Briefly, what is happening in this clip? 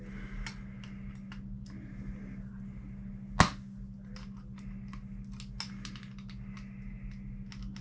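Light clicks and taps of small plastic and metal RC truck suspension parts being worked into place by hand.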